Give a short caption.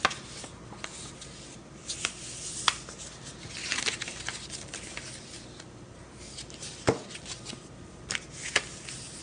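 A sheet of paper being folded into a paper airplane by hand on a tabletop: irregular rustling and sliding, with short sharp clicks and taps as fingers press the folds flat.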